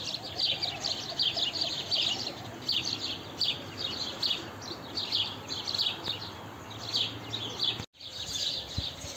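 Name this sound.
birds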